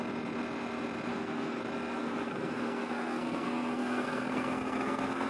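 Yamaha Ténéré 700's parallel-twin engine pulling steadily as the bike gently gains speed on a highway on-ramp, its note holding an even pitch, over a rush of wind and road noise. Near the end the engine note breaks off briefly.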